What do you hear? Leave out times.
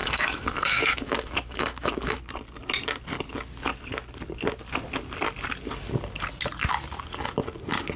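Close-miked chewing and mouth sounds of a person eating steamed shellfish, with many short sharp clicks throughout.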